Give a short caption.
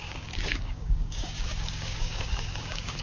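Water trickling and splashing around a boat on a pond, with low wind rumble on the microphone and a few light knocks.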